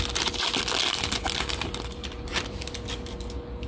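Foil wrapper of a Topps Chrome baseball card pack crinkling as it is torn open and peeled back. The crackling is dense for about two and a half seconds, then thins out.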